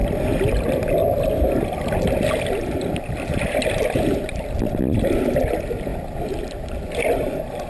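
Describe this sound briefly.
Muffled underwater sound picked up by a camera below the surface: water sloshing and gurgling in soft swells, with a few dull thumps.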